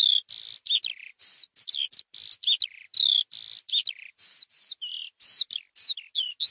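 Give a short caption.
Eurasian skylark singing: a long, almost unbroken stream of rapid, high chirps and trills.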